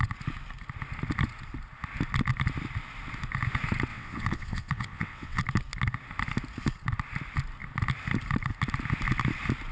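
Skis hissing and scraping through chopped-up snow at speed, with irregular crunches as they hit the bumps of old tracks, over a steady low rumble of wind on the microphone.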